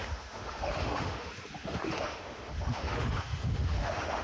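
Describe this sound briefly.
Bare feet wading through shallow seawater, a splashing swish with each step that swells and fades in a steady walking rhythm.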